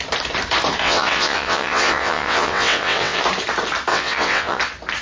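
A small audience applauding with a burst of many hands clapping that thins out to a few scattered claps near the end.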